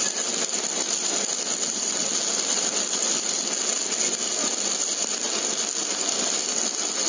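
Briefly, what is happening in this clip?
Steady machinery noise of a spiral pipe welding line during submerged arc welding of the outside seam: an even, constant hiss over running machinery.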